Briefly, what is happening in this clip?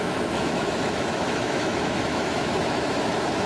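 Loud, steady rush of white water cascading over and between boulders.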